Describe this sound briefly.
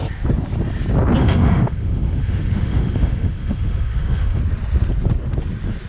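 A telehandler's engine runs close by as a steady low drone, with wind buffeting the microphone.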